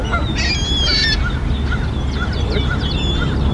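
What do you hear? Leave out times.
Waterbirds calling, many short high calls overlapping.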